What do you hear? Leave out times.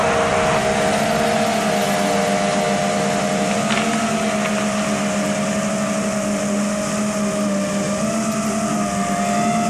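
FPV quadcopter's electric motors and propellers whining steadily, recorded by the camera on board, the pitch wavering briefly a few times with throttle changes. There is a hiss of air rushing past.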